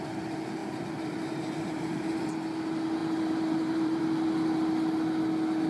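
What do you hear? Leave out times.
Case IH 2688 combine harvester running while it harvests grain: a steady mechanical hum with one fixed tone, growing steadily louder as the machine comes close.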